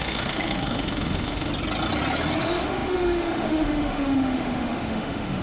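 Swaraj 744 XT tractor's diesel engine running hard under load while towing a stuck truck. Its pitch rises and then falls again from about one and a half seconds in.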